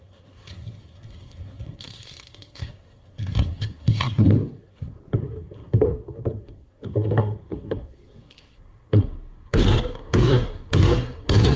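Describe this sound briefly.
Metal parts of an antique Metabo hand-cranked grinder, a cast-iron gear housing, geared shaft and grinding wheel, being handled and worked on by hand.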